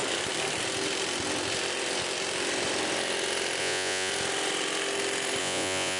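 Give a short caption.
Impact driver hammering continuously on a bolt held fast by an adjustable wrench.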